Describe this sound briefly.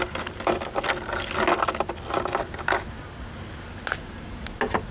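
A galvanized steel chain wrapped in electrical tape being handled.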